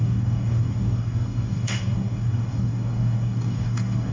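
A plastic spudger prying a flex-cable connector on a smartphone logic board: one sharp click about two seconds in, then a few fainter ticks near the end. A steady low hum runs underneath.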